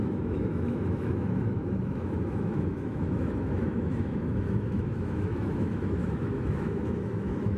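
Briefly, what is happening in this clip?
A train rolling through a grade crossing.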